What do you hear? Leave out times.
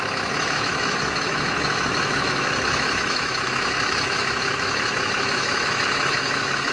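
2007 GMC C7500 forestry truck's diesel engine running steadily, with the PTO engaged to drive the hydraulics of the raised Terex Hi-Ranger XT-55 aerial boom.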